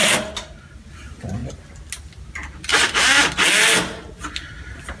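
Cordless drill/driver driving wood screws into the faceplate of a mortise lock case in a wooden door, in two short runs: one right at the start and a longer one about three seconds in.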